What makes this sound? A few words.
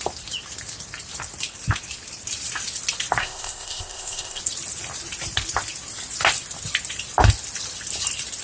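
knocks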